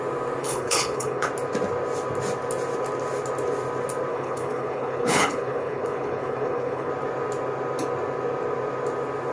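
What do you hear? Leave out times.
A metal spoon clinking now and then against a jar and a pan as fried onions are scattered over layered biryani rice.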